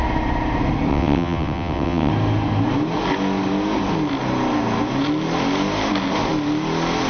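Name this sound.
car engine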